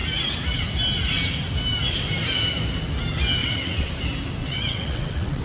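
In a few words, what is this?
animal calls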